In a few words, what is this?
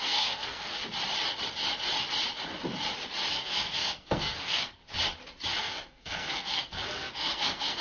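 screed bar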